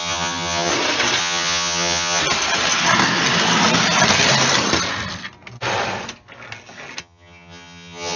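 Lionel Red Comet locomotive's electric motor running along tinplate track, a steady mechanical whir with gear and wheel clatter. The motor is on its rebuilt drive wheels, turned down on a lathe to save them from zinc pest damage. The sound falls away abruptly for about three seconds around five seconds in, then the running picks up again.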